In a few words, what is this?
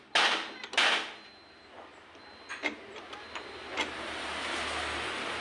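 milling machine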